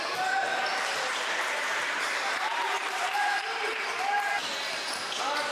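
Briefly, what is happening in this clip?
Basketball dribbling on a gym floor during a game, with players and spectators talking and calling out, echoing in a large hall.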